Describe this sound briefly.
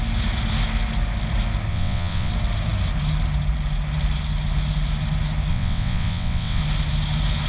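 Vehicle driving at speed on an open road: steady rumble of engine, tyres and wind.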